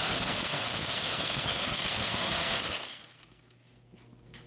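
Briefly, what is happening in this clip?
Homemade air-powered BB machine gun firing.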